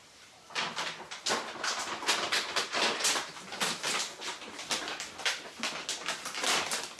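Handling of a plastic packaging bag: irregular rustling and crinkling with small clicks and knocks, starting about half a second in.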